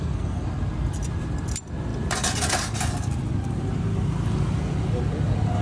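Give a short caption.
Steady low rumble of road traffic with voices in the background, and light metallic clicks from a hand-held lime squeezer being worked.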